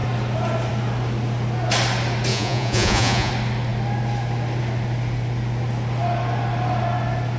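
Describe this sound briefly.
Roller hockey play in an arena: sticks and puck knocking on the sport-court floor and boards.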